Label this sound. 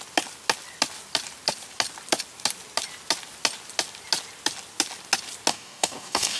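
digging tool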